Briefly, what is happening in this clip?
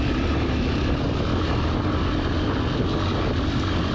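Motorcycle engine running steadily as the bike is ridden along a rough dirt track, heard from on board the bike.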